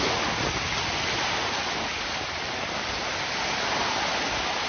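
Ocean surf breaking and washing over the shallows: a steady rush of water.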